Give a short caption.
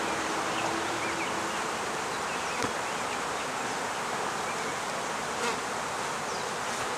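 Honey bees buzzing steadily around an opened hive.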